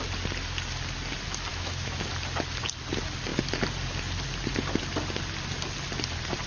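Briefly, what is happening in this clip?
Steady rain falling, an even hiss with many individual drops ticking sharply through it, over a low steady rumble.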